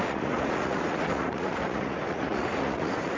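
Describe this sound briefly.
Wind rushing over a helmet-mounted camera's microphone as the rider's horse moves at speed along a dirt track, a steady dense rush with small irregular buffets.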